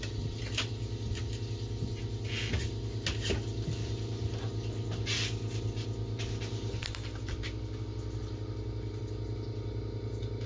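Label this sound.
trading cards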